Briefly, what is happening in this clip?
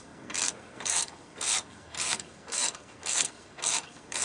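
Hand ratchet wrench on a socket extension, worked back and forth on a bolt.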